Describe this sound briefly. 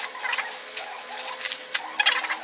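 Strips of black tape being peeled one after another off the white plastic skin of a model aircraft wing: a series of short crackling rips with brief pauses between them.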